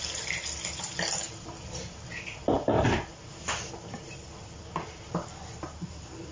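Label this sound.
pouring water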